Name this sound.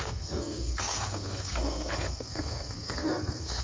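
cicada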